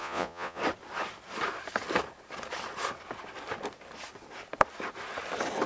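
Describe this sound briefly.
Birch bark being pried loose from a felled birch log along a lengthwise cut, with irregular crackling, crinkling and small tearing sounds as it parts from the wood.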